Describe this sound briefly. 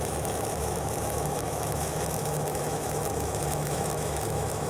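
Stick-welding (SMAW) arc of a 3/32-inch E6010 rod burning on 2-inch schedule 80 carbon steel pipe: a steady, continuous crackle with a low hum underneath.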